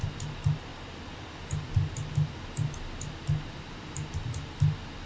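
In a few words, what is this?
computer mouse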